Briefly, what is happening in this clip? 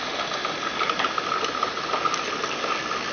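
Battery-powered toy locomotive running on a wooden train track: its small electric motor whirs steadily.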